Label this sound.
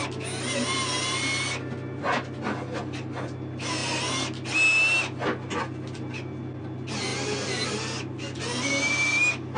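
drill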